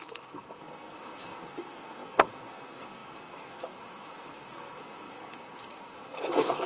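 A hooked giant snakehead thrashing and splashing at the surface beside a small boat, a short splash near the end. A single sharp knock about two and a half seconds in is the loudest moment.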